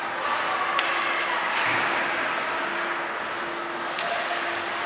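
Ice hockey play in a rink: skates scraping the ice with a few sharp clacks from sticks and puck, over a steady low hum from the hall.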